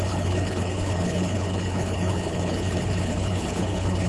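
A steady low hum over a faint hiss, the room's background noise, with no keystrokes or clicks standing out.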